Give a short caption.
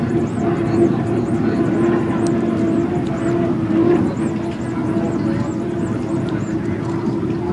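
Unlimited hydroplanes running at racing speed across the water: a steady engine drone at one constant pitch over a rush of noise.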